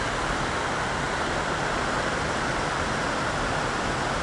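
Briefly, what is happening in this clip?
Steady rush of a waterfall and fast stream pouring over rock ledges.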